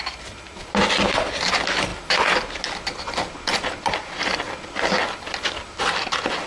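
Moulding sand crumbling and a hand tool scraping and digging through it as a small bronze wheel casting is broken out of its sand mould: irregular crunches, scrapes and clicks, loudest about half a second in and again about two seconds in.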